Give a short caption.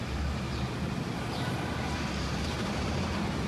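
Street traffic: a steady low rumble.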